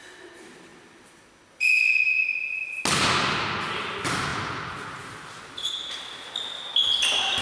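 Referee's whistle blown once for about a second, then the volleyball struck hard for the serve, the slap echoing around the sports hall. Further hits of the ball follow in the rally, with short high squeaks.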